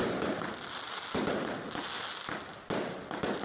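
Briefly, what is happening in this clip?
Pirotecnica Fucito aerial fireworks display.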